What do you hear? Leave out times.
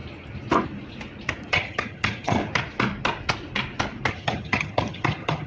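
Roti dough being slapped flat between the palms.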